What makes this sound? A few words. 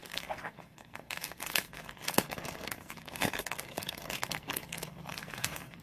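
candy wrapper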